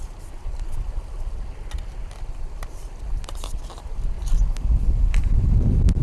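Wind buffeting the microphone as a low rumble that grows stronger over the last second and a half, with scattered light clicks and taps.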